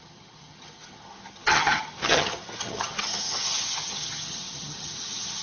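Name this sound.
pouring powder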